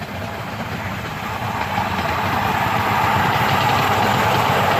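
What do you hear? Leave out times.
A 7¼-inch gauge miniature railway train approaching.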